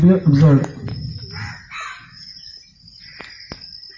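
A voice speaking, cut off about a second in; after that, birds calling faintly in the open air, with a few small clicks.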